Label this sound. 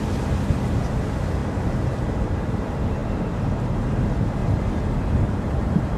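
wind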